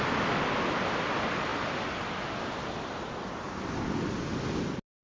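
Steady rushing noise of sea surf and wind, easing off a little and then swelling again about four seconds in, before it cuts off abruptly.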